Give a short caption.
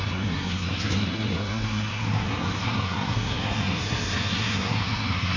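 Cessna Conquest II's twin Garrett TPE331 turboprops humming from across the airfield as a steady droning tone.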